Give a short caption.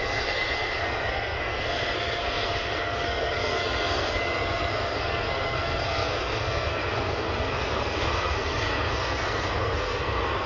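Boeing 717's two rear-mounted Rolls-Royce BR715 turbofans whine steadily at low power.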